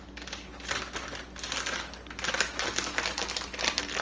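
Plastic bag of shredded cheese being opened and handled, crinkling with a run of small clicks that grows busier in the second half.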